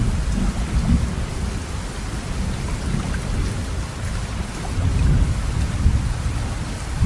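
Steady rain hiss with low rolls of thunder that swell and fade, strongest at the start and again about five seconds in.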